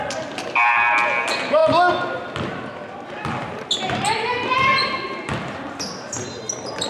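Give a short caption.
A basketball being dribbled and bouncing on a hardwood gym floor, with shouts from players and spectators echoing in the gym.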